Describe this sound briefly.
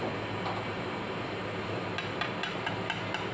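Kitchen utensil sounds: scattered clinks and taps of metal tools on steel trays and the counter over a steady background hum.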